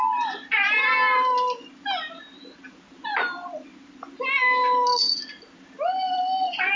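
Several house cats meowing over and over, begging for food: about half a dozen calls, some overlapping, with a long rising-and-falling meow near the end.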